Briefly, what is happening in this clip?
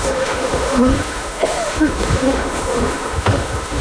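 Honeybees buzzing around an opened hive, a steady hum with the pitch sliding up and down as single bees fly close past. Several sharp knocks and clicks.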